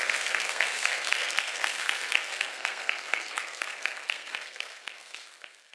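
Audience applauding, dense steady clapping that fades gradually away over the last few seconds and stops just before the end.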